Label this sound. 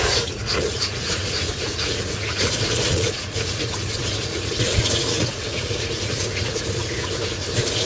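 water tap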